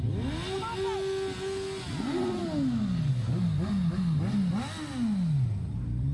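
Motorcycle engines revving as bikes accelerate away: the pitch climbs and holds for about a second, falls, is blipped several times in quick succession, climbs and falls again, then settles to a steady lower engine note near the end.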